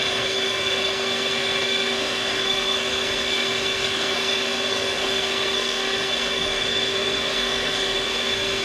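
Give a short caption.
Small electric stand mixer's twin beaters running at a steady speed through pancake batter in a stainless steel bowl.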